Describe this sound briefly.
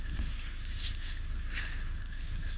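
Car engine running steadily: an even low rumble with a faint constant whine above it and a few light ticks.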